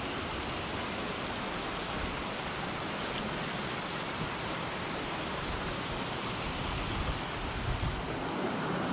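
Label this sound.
waterfall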